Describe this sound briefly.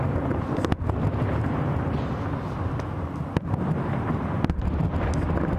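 Aerial firework shells bursting in a continuous display.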